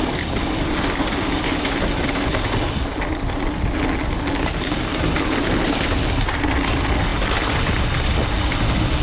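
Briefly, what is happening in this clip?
Wind rushing over the GoPro's microphone and a Specialized Stumpjumper mountain bike's tyres rolling fast over a dirt trail. Frequent small knocks and rattles come from the bike over bumps.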